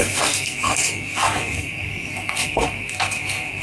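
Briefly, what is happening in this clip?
Scissors snipping through a paper pattern piece: faint, irregular clicks and paper rustles over a faint steady hum.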